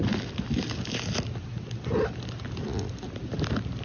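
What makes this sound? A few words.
plastic wrap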